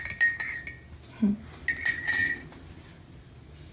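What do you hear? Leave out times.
A metal spoon stirring in a ceramic mug, clinking repeatedly against the side with a short ringing note. The clinks stop briefly.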